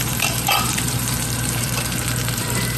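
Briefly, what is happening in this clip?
Swordfish steak sizzling in butter in a cast-iron skillet.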